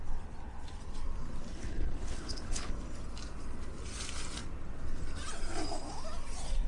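The nylon and polyester mesh door of a tent rustles in a few short swishes as a hand pulls at it, over a steady low rumble of wind on the microphone.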